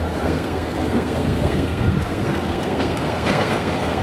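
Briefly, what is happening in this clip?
Ontario Southland Railway freight train rolling along with a steady rumble of wheels on rail and a low, even drone underneath, punctuated by faint clicks of wheels over rail joints.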